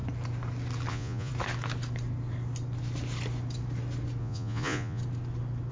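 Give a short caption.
Paper rustling and light clicks from a sheet of planner stickers being handled and stickers peeled.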